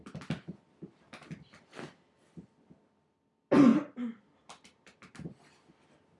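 Bull terrier snapping and playing, with a string of short huffs, snorts and sharp clicks. The loudest is a cough-like burst about three and a half seconds in.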